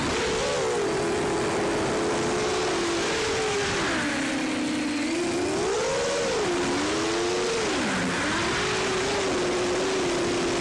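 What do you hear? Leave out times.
Brushless motors (Racerstar BR2507S) and tri-blade 7-inch props of an FPV quadcopter whining loudly, heard from the quad's onboard camera, the pitch rising and falling with the throttle.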